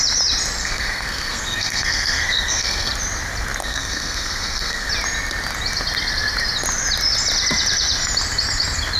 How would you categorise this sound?
Soundscapes > Nature